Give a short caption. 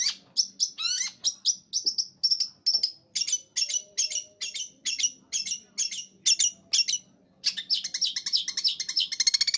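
Long-tailed shrike (cendet) singing.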